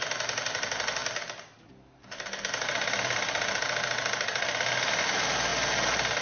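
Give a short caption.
A Merritt sewing machine driven by a newly fitted Al Hind electric motor through a belt, stitching fabric at speed on its first test run: a fast, even clatter of the needle mechanism.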